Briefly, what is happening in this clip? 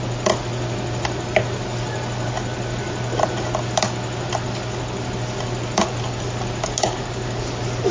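Lock pick and tension wrench working the pin stack of a Mako M2 SFIC lock core: about fifteen sharp, irregularly spaced metallic clicks and ticks, heard over a steady low hum.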